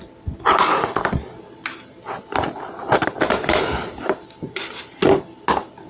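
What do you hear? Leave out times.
Plastic food tubs and their snap-on lids handled on a tabletop: an irregular run of clicks, knocks and rustles as slime is put into a tub and lids are pressed on.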